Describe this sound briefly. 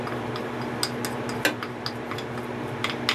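Chopsticks clicking lightly against a ceramic bowl and an aluminium saucepan as herbs are scraped into the pot, a loose series of small taps over a steady hiss and hum.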